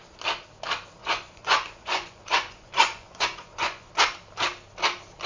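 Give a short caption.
Wooden pepper mill being twisted to grind peppercorns.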